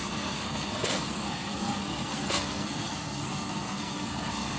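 John Deere W70 combine harvester running steadily as it harvests, a continuous engine drone. Two sharp clicks sound about a second and a half apart.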